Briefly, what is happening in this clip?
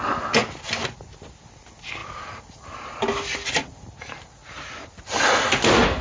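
Light clicks and knocks of an over-the-range microwave door and a paper plate being handled.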